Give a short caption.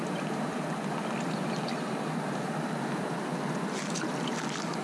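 Steady outdoor background noise on the camera microphone at a pond's edge.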